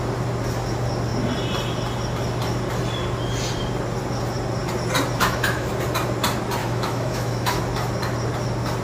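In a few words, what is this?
room tone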